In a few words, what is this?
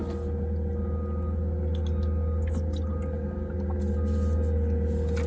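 hum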